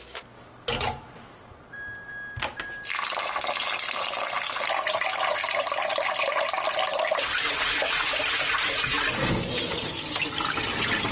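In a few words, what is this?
water tap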